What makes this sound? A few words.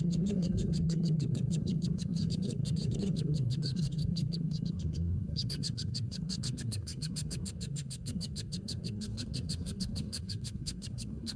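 nestling birds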